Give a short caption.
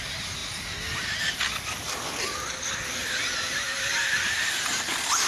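Radio-controlled truggies racing on a dirt track, their motors whining up and down in pitch as the cars accelerate, brake and pass.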